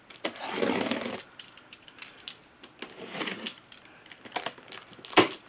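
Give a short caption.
Handling and unpacking of household goods: scattered clicks and two longer rustling scrapes of packaging.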